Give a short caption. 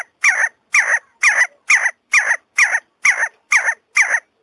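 See-see partridge calling.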